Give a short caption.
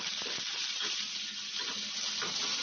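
Chopped onions and garlic sizzling steadily in hot oil in a steel pan. A metal ladle scrapes and clicks against the pan as they are stirred.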